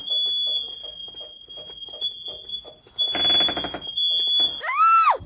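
Apartment building fire alarm sounding a steady, high-pitched tone with brief gaps. Near the end a high voice cries out twice, each cry rising and falling.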